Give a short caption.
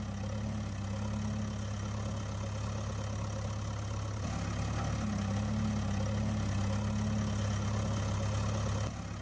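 Engine idling steadily with a low, pulsing hum.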